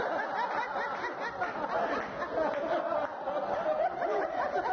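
Stand-up comedy club audience laughing at a joke, many people laughing together.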